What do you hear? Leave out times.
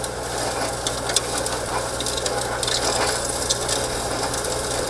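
Skid steer loader engine running steadily, with the hydraulic-driven drum of an EZ-Screen 100 trommel soil screener turning and soil and small stones rattling and crackling through the screen and pattering down onto the pile.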